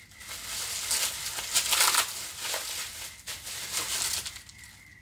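Bubble wrap and a plastic bag of grain crinkling and crackling as they are handled and unwrapped by hand, loudest about one and a half seconds in.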